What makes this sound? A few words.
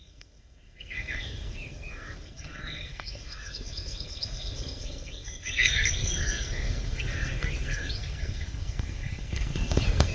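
bird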